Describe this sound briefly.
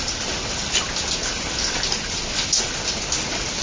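Steady rainfall, with many sharp single drops ticking close by, a few of them much louder than the rest.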